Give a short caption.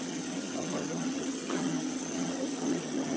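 Small air-powered random orbital sander running with a steady whirr and air hiss, its pad sanding the oxidised plastic lens of a car headlight. The pitch wavers slightly as the pad is pressed and moved over the lens.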